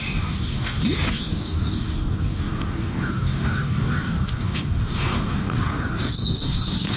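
Wild birds calling, with a fast high trill over the last second and a half, over a low steady rumble.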